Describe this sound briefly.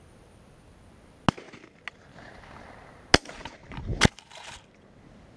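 Shotgun shots at doves: three loud, sharp reports.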